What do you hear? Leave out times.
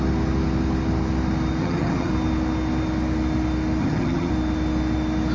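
City bus interior while driving: a steady engine and drivetrain drone with a whining tone that holds level.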